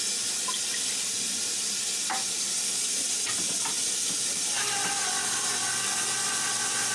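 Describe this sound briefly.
Beef broth and water poured from cans into a hot stainless-steel stew pot, with a steady hiss from the pot.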